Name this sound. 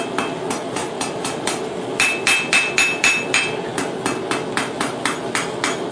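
hammer on anvil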